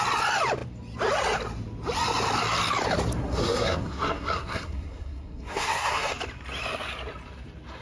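RC buggy's original Mabuchi brushed electric motor and rebuilt gearbox whining in about seven short bursts as the throttle is blipped, the pitch sweeping up and falling away with each burst.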